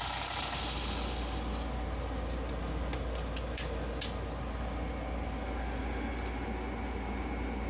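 Electric motor of a vintage Nikko Sea Wolf radio-control submarine running with a steady whir, cutting off about half a second in. A few seconds later come two light clicks close together, from handling the plastic hull.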